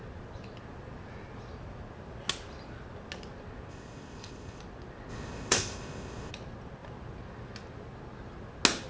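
Sharp metallic clicks and snaps of pliers working a steel cotter pin through the castle nut on the hub. There are small clicks a few seconds in and two loud snaps, one near the middle and one near the end, with faint ticks between them.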